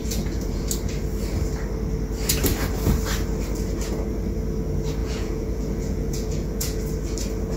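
Scattered light clicks and scuffs of a playing dog's claws and paws on a tile floor and a throw rug, with a busier patch about two and a half seconds in, over a steady low hum.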